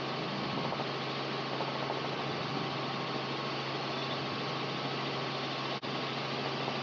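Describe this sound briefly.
Robinson R44 helicopter in steady powered flight heard from inside the cabin.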